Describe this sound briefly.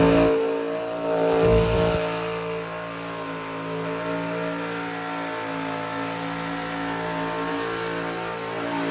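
Supercharged engine of a burnout pickup truck held at high revs through a long burnout, its rear tyres spinning against the pad.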